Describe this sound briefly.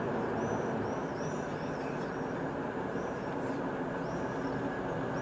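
Steady low rumble of a truck-mounted crane's engine running.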